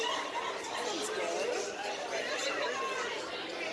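Indistinct talk and background chatter of many voices in a noisy restaurant dining room.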